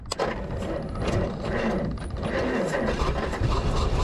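779-cubic-inch Waukesha straight-six engine turning over on its starter, a loud rough mechanical clatter with gear chatter that kicks in sharply just after the start.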